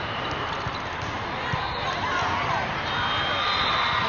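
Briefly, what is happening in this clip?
Busy volleyball hall: a steady babble of many voices and spectators.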